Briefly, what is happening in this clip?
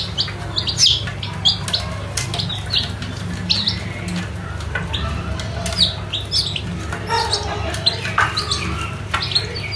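Baby chicks peeping: short, high, separate peeps scattered throughout, some louder than others.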